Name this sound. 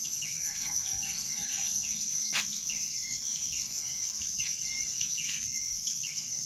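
insects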